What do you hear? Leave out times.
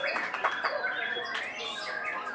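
Several caged white-rumped shamas singing at once: a dense, unbroken mix of overlapping whistles, trills and chirps.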